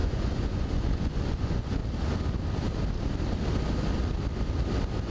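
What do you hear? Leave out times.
Steady wind rush on the microphone and running noise from a Yamaha FZ6S sport motorcycle cruising at road speed.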